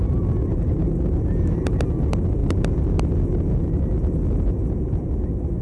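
Loud, steady low noise of an Airbus A320 heard from inside the cabin: engines and airflow, with about six sharp clicks or knocks between one and a half and two and a half seconds in.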